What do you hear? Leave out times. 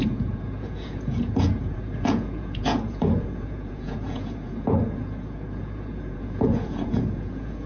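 Kitchen knife knocking and scraping on a plastic cutting board as red clam meat is cut and trimmed: irregular sharp knocks, some in quick clusters, over a steady low hum.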